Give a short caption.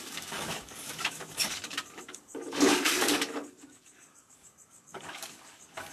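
Dry firewood sticks clattering and scraping against each other as they are gathered up by hand.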